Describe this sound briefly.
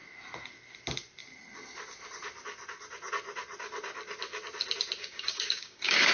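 Colored pencil shading on sketchbook paper: quick back-and-forth scratching strokes.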